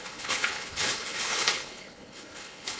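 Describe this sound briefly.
A plastic bag crinkling and bundled wiring cables with plug connectors rattling as they are handled and pulled out of the bag.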